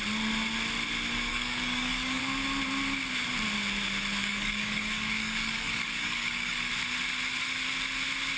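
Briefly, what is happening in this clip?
Honda Civic EG9 SiR's 1.6-litre engine under hard acceleration on track.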